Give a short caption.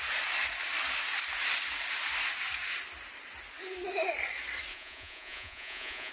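Dry fallen leaves rustling and crunching steadily as children roll and burrow in a leaf pile.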